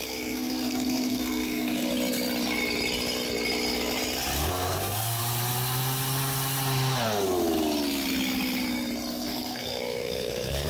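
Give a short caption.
Two-stroke chainsaw running at high revs while bucking pine logs into short lengths, its pitch sagging and rising again several times as the chain works through the wood.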